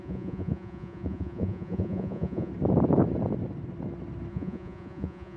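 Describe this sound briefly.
Narrowboat engine running steadily under way.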